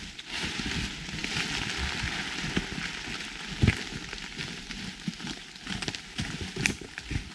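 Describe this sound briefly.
Footsteps rustling and crunching through a deep layer of fallen autumn leaves, with frequent sharp crackles among the steady rustle.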